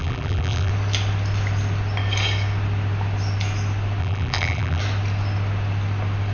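A metal spoon scraping and clinking against a plate of fried noodles and rice, a handful of short light clicks spread through, over a steady low hum.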